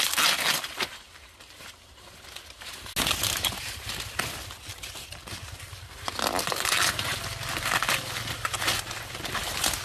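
Dry corn leaves and husks rustling and tearing in several rough bursts as corn is harvested by hand.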